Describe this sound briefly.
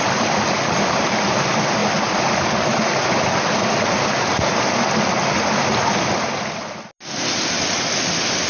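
Small stream splashing over mossy rocks in little cascades, a steady rush of water.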